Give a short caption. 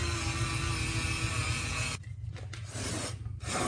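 A power tool spins a small 120-grit sanding wheel against the cast-iron freeze-plug bore of an engine block.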